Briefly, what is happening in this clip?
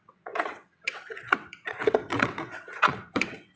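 Irregular knocks, clicks and scrapes of a refrigerator's steel drain-tray pipework being pulled out and handled, during a check for a refrigerant leak.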